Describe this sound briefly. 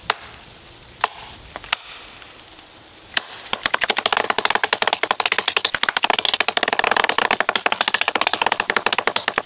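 Hatchet chopping into a small tree trunk: a few separate strikes.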